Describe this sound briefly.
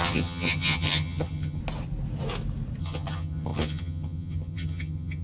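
Scattered small clinks, knocks and scrapes of metal and stone debris.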